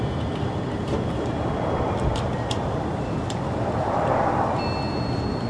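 A few sharp little clicks of a small screwdriver and the plastic housing of a solar LED light being handled, the loudest one near the end, over a low steady background noise that swells softly a little past the middle.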